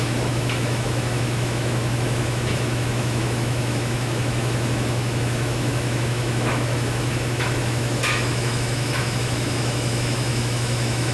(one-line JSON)
{"title": "New Residence Hall, The College of New Jersey, Pennington Road, Ewing Township, NJ, USA - Laundry Room", "date": "2014-02-28 20:30:00", "description": "This was recorded inside the basement laundry room. There is also a lot of noise from the HVAC system.", "latitude": "40.27", "longitude": "-74.78", "timezone": "America/New_York"}